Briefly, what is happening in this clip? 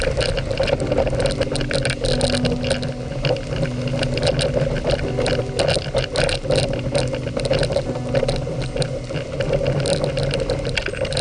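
Dog sled running over snow behind two Siberian huskies: a steady scraping hiss from the runners, with many small knocks and rattles from the sled and the dogs' paws.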